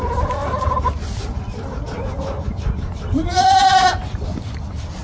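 Goats bleating: a faint, slightly rising call at the start, then one loud bleat about three and a half seconds in.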